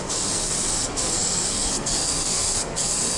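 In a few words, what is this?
spray can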